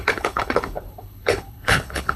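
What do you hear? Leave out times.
Light, rigid plastic display-stand parts clicking and knocking as pegged posts are pressed into a square base plate: a quick run of small clicks.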